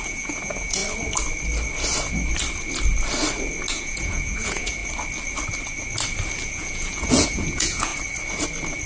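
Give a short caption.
Close-up eating sounds: a hand squishing and mixing wet duck curry and rice on a plate, with open-mouthed chewing and lip smacks as many short sharp clicks.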